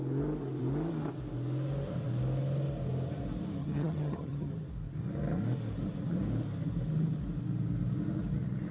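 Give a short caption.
Porsche 993 Carrera RS's air-cooled flat-six running and being revved again and again, its pitch rising and falling with each blip.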